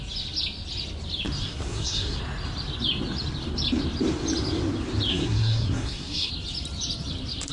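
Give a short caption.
Small birds chirping continuously.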